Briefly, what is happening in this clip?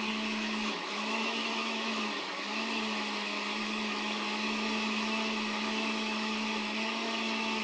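Oster countertop blender running at speed, puréeing a liquid jerk marinade of scallions, ginger, garlic and hot pepper in orange juice. The motor whir holds steady.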